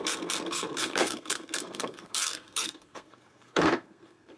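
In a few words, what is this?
ratchet wrench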